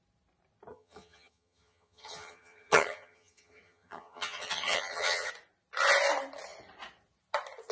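Plastic bottles being handled: a sharp knock about three seconds in, then several bursts of scraping and rustling handling noise as a small supplement bottle is picked up and opened.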